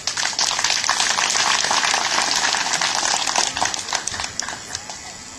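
Crowd applauding: a dense patter of clapping that starts suddenly, holds for about four seconds and dies away.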